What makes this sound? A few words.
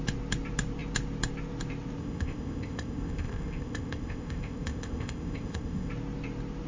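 rotary switch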